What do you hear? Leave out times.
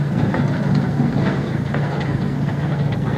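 Gold trommel wash plant running: a steady engine hum under the clatter of material turning in the rotating screen drum.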